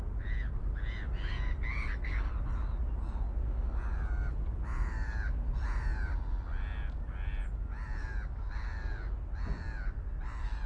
Gulls going nuts on beautiful coastal walk opposite Penryn.
Penryn, Cornwall, UK, 5 November